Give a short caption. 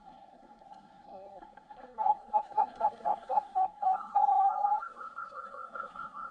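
Zebra dove (perkutut bangkok) singing: about five loud phrases of rapid staccato coos, each ending in a longer drawn-out note, with short pauses between them. Fainter, lower cooing fills the gaps between phrases.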